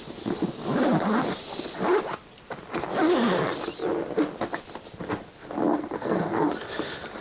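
Zipper on a nylon backpack's main compartment being pulled open in a series of short drags with brief pauses between them.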